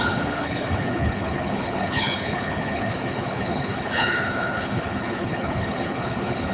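Railway wheels squealing against the rails as a train moves slowly through the station. The high-pitched squeals come and go in short spells about every two seconds, over a steady noisy rumble.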